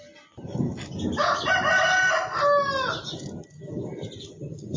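A rooster crowing once, about a second in: a long call that falls away at the end, over a low background rumble.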